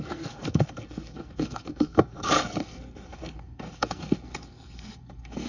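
Cardboard shipping carton being pulled open and blister-carded die-cast toy cars handled inside it: a run of scrapes, taps and knocks, with a louder rasping scrape about two seconds in.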